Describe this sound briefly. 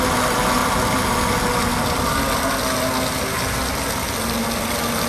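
RC speedboat's motor running at full throttle with a steady whine, slowly fading as the boat speeds away across the pond.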